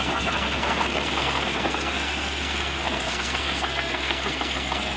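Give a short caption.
Diesel engine of heavy earthmoving machinery running steadily at a low, even note.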